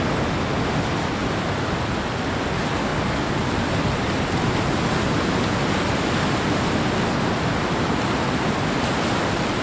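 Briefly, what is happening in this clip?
Ocean surf washing onto the beach, a steady rushing noise with no distinct breaks.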